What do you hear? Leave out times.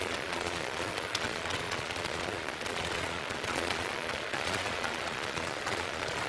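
Many handballs being dribbled at once on a wooden sports-hall floor: a steady, overlapping clatter of bounces, with a few short squeaks from athletic shoes on the floor.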